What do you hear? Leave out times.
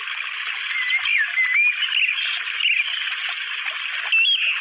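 Small birds chirping and singing at intervals over a steady trickle of running water.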